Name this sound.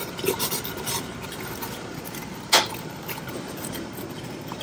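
plate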